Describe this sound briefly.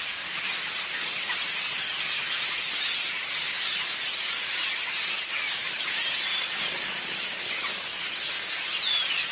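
A large flock of birds chattering together in the hedge and trees: many short, high, falling calls overlapping without a break at an even level.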